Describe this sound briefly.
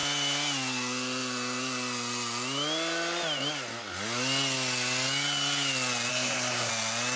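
Large Stihl two-stroke chainsaw running hard as it cuts through a big oak log, the engine pitch wavering as the chain loads and unloads in the wood.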